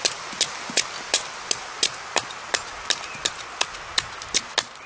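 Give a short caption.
Hatchet chopping into a log on a chopping block, hewing it flat.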